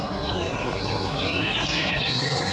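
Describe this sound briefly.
Several songbirds singing at once, with loud, varied phrases and rapid trills of repeated notes; a common nightingale is singing close by.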